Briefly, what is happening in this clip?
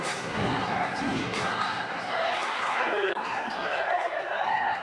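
Live game sound from a basketball gym: the ball bouncing on the hardwood court among voices from players and spectators, echoing in the hall.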